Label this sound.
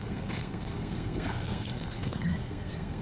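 handling noise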